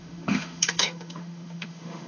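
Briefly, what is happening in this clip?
Socket wrench and extension clinking and knocking against the metal of a marine V8's front end in scattered, irregular strikes, some with a short metallic ring, as the tensioner bracket bolts are snugged down. A steady low hum runs underneath.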